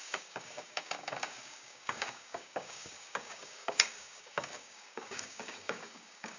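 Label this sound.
knocks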